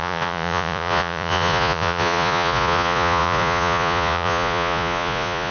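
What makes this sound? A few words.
diesel train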